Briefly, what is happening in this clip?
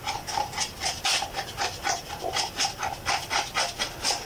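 Two-part 5-minute epoxy being stirred in a cup.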